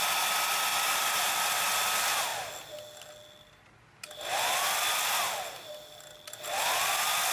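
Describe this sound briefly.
Hand-held hair dryer running: a steady rush of air with a high motor whine.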